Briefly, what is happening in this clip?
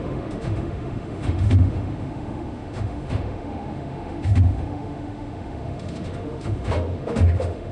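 Steady machinery hum inside a tower crane's cab.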